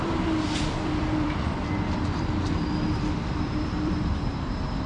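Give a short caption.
QLine electric streetcar pulling away.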